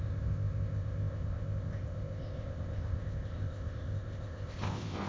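A car engine running steadily at cruising pace, heard from inside the car, with a steady hum above the low rumble. A short burst of hiss comes about four and a half seconds in.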